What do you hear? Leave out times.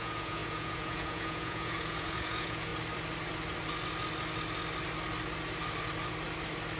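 2007 GMC Yukon's V8 engine idling steadily, with a steady whine over the running, as its newly installed alternator charges at about 14.7 volts.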